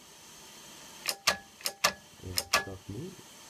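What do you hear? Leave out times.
Tape deck transport mechanism clicking sharply, about two dozen clicks in irregular clusters of two to four, each with a short ring. The mechanism has just been freed up with spray and seems to be working again.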